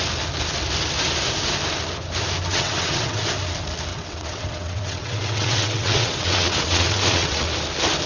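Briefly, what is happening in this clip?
Heavy rain pelting a car's windshield and roof, heard from inside the moving vehicle, with the low, steady hum of the vehicle underneath.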